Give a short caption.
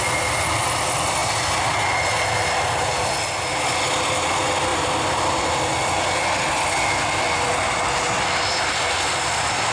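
Airbus A400M's four TP400-D6 turboprop engines with eight-bladed propellers running as the transport aircraft taxis on the ground after landing: a loud, steady drone with a constant whine on top.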